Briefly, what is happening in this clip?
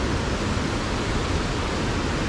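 Rushing water of a mountain headwater stream: a loud, steady, even wash of noise.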